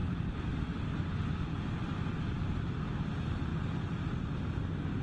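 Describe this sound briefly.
Massey Ferguson 9380 Delta combine harvester running steadily while harvesting, with a steady whine over the engine.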